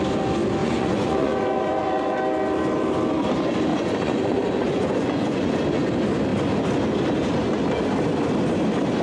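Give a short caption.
Freight train rolling past: the steady rumble and clatter of boxcars and covered hoppers on the rails.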